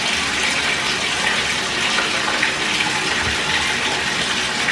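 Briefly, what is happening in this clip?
Water running steadily from a tap into a bathtub while a dog is bathed.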